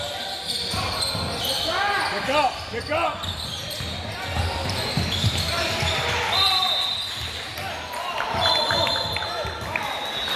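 Indoor basketball game: the ball bouncing on the hardwood court and high sneaker squeaks, under shouting voices from players and spectators echoing through the gym.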